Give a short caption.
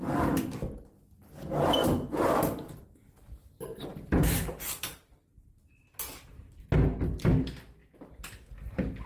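Wooden wardrobe doors and drawers being slid open and pushed shut.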